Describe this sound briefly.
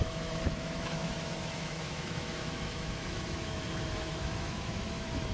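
DJI S1000 octocopter's eight electric motors and propellers lifting it off a boat deck into a hover, a steady multi-tone buzz over the rush of propeller wash.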